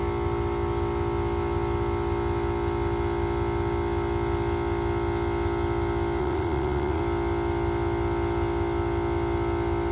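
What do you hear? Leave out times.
MaxiTrac 300 L/min 12-volt portable air compressor running steadily under load, pumping air into a flat truck tire. Its motor and pump make an even, unchanging drone.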